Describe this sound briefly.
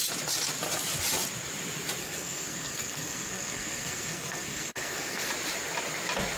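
Dry split bamboo slats rustling and knocking as they are handled and stepped on.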